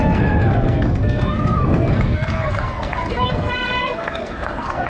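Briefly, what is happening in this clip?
Babble of many children's voices calling out at once in short, high-pitched calls that overlap throughout, over a low rumble.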